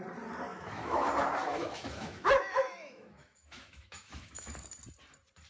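Dogs playing together at close range: a rough growly stretch, then one loud, sharp bark about two seconds in, followed at once by a short falling whine. Lighter scattered sounds follow.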